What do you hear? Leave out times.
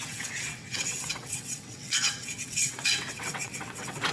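A fork stirring and scraping a thick roux of flour and hot vegetable oil in a large skillet, over a steady low sizzle.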